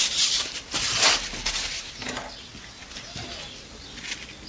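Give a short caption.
Hands handling steel tools and parts on a mini lathe bed.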